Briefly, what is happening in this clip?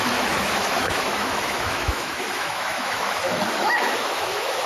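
Steady rushing of the Mangapohue Stream flowing fast.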